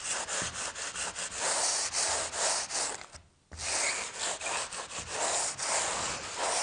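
A coarse hand foam rasp scraping back and forth over styrofoam insulation board in quick repeated strokes, with a brief pause a little past halfway. The rasping squares the board edges and brings high spots and joints flush before the base coat.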